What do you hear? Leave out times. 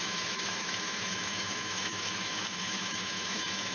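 Chicken wings deep-frying in hot oil: a steady, dense sizzle with fine crackling. A thin steady tone runs underneath.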